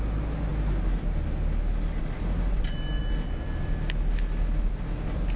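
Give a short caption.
Steady low rumble of a moving passenger vehicle heard from inside its cabin.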